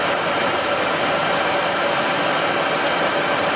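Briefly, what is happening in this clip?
A SunCell hydrogen reactor running submerged in a tank of water that it is boiling, giving a loud, steady rushing noise with a constant hum of several tones through it.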